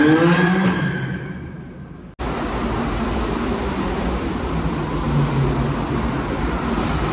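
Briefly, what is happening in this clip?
A car engine revs up, rising in pitch.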